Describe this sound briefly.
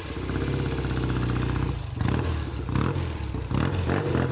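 1965 BSA Lightning 650's parallel-twin engine running as the bike pulls away.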